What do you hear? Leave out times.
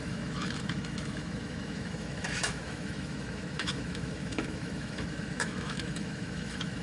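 Cuisinart stainless steel electric kettle heating water, a steady low rumbling as the water comes toward the boil.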